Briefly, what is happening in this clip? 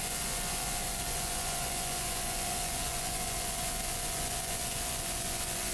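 Steady hiss and low hum from a VHS tape playing a silent copyright-warning section.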